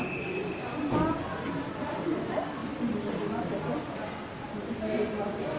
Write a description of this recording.
This is a recording under a porch which surrounded the famous 'Place des Vosges' located in the 3th district in Paris. I used Schoeps MS microphones (CMC5 - MK4 - MK8) and a Sound Devices Mixpre6.